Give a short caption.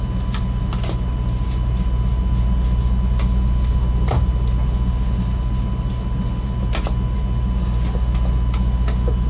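Trading cards being flipped through by hand one after another, their edges giving many light, irregular clicks, a few sharper ones among them, over a steady low hum.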